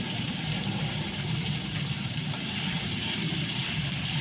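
Onion, ginger, garlic and green-chilli paste sizzling in hot mustard oil in an aluminium kadai, over a steady low rumble.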